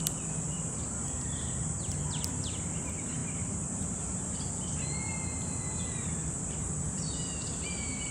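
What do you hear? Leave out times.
Outdoor ambience: a steady high-pitched insect drone with birds chirping now and then.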